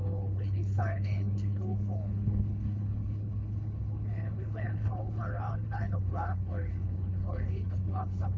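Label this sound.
car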